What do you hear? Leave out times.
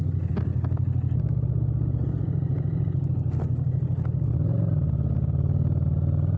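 Yamaha MT-07's parallel-twin engine running at low revs under way, recorded close on the bike without wind noise.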